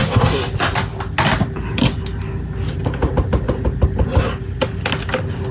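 A clear stamp on its acrylic block scrubbed across a stamp cleaning pad, with knocks at the start. A run of light plastic clicks and taps follows as the block is handled.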